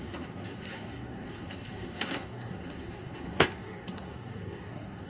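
Steady room hum with handling noise as cloth is moved close to the phone: a soft rustle a little after one and a half seconds in, then one sharp click past the middle.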